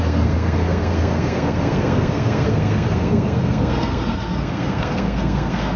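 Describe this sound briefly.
Heavy diesel trucks passing slowly close by with a steady low engine rumble, the last a Hino 500 tractor unit hauling a loaded tanker semi-trailer.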